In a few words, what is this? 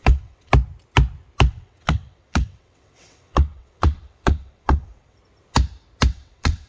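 wood strikes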